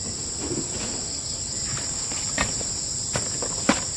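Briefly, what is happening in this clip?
Steady high-pitched insect chorus, with scattered light knocks and clicks over it.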